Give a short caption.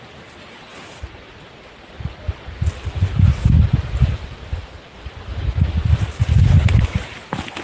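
Footsteps and the rustle of brush as a person pushes through dense wild rose bushes.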